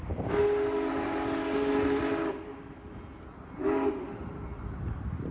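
A train's horn sounds a chord in a long blast of about two seconds, followed a second later by one short blast.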